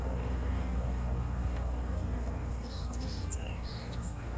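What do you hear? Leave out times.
Four Wright R-1820-97 Cyclone radial engines of a B-17G Flying Fortress droning steadily as the bomber climbs away after takeoff.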